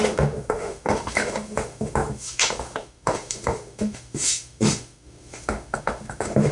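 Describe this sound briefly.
Fluffy slime of shaving cream and glue being stirred by hand in a bowl.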